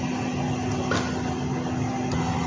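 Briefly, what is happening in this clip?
A steady low mechanical hum with a constant tone, and a few faint clicks of a serving spoon against the serving dish while beef korma is spooned out.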